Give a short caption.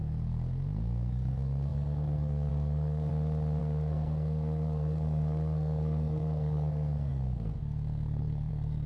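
Yamaha XJ6's 600 cc inline-four revving on the stand through an IXIL SX1 stainless underbody exhaust with the dB killer removed. It climbs to a held high rev, gives a run of quick throttle blips, climbs to a high hold again.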